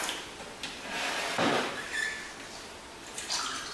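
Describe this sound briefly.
Wine taster slurping air through a mouthful of white wine with a gurgling sound.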